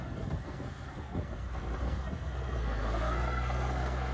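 Small crawler bulldozer's diesel engine running under load as it pushes dirt, a low rumble with a steady whine above it; it grows louder about three seconds in.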